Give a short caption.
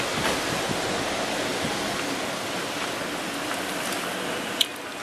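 Steady hiss of car tyres rolling over wet pavement, heard from inside the moving car.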